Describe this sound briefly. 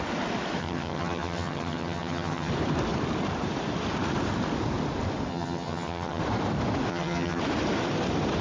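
Sea waves washing and breaking on a rocky shore, with wind buffeting the microphone.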